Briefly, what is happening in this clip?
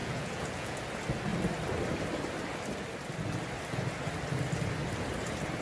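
Heavy rain falling steadily, with rolling thunder rumbling in three long swells.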